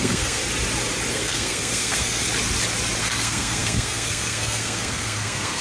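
Wind and outdoor noise on the microphone with a steady low hum that cuts out near the end, and a few faint light crackles.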